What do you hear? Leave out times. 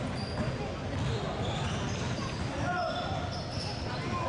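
Basketball game in a large gym: the ball bouncing on the hardwood court and players' voices calling, all echoing in the hall.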